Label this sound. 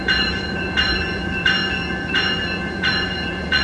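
train bell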